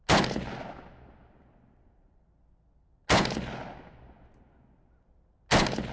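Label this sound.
rifle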